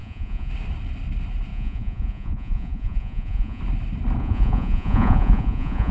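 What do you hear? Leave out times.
Low, steady rumble and wind buffeting on the microphone of a camera mounted on the hood of a vehicle driving along a dirt road.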